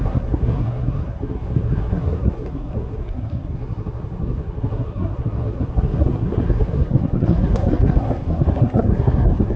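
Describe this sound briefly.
Motorcycle engine running at low speed over a rough dirt track, with jolts from the bumpy ground and wind on the bike-mounted camera's microphone.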